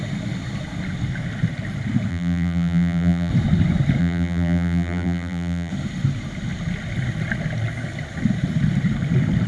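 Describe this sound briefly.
Scuba regulator breathing heard underwater through a GoPro housing.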